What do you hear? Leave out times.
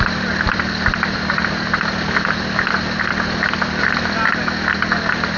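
Steady low engine hum, with many short, light ticks scattered irregularly over it.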